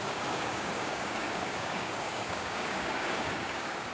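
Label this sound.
waves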